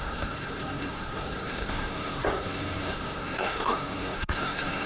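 Chicken curry frying in a pan with a steady sizzle, stirred with a spatula that gives a few light clicks against the pan, as its liquid cooks off in the bhuna stage.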